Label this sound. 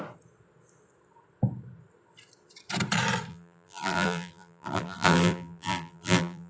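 knife scraping ice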